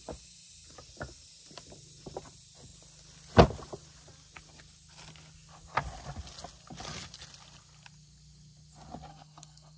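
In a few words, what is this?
knocking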